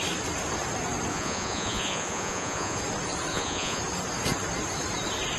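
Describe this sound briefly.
Insects chirring steadily in a continuous high trill.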